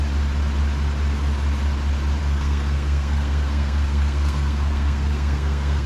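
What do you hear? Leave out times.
A steady, loud, low machine hum that never changes.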